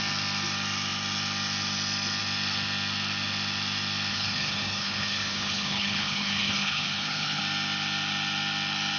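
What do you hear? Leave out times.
Aquarium pump humming steadily, with a hiss of water and bubbles over it and a few sharp clicks.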